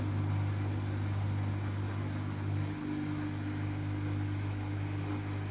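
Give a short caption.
Samsung Eco Bubble front-loading washing machine's motor humming steadily as the drum turns to distribute the laundry before the first intermediate spin, the pitch shifting as the drum slows and speeds up again.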